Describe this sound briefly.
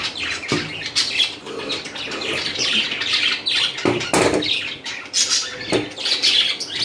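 Large tailoring shears snipping and crunching through cotton blouse fabric on a wooden table, with a few sharper clacks. Birds chirp steadily in the background.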